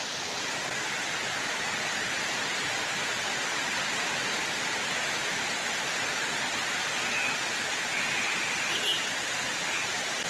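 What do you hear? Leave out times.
Heavy tropical rain pouring down in a steady, dense hiss.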